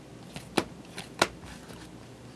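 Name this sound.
trading cards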